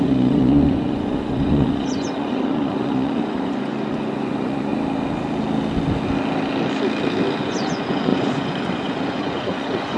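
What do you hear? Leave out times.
Steady vehicle engine noise.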